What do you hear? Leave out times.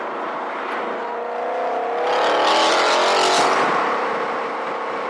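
2020 Ford Mustang Shelby GT500's supercharged 5.2-litre V8 exhaust, accelerating on track.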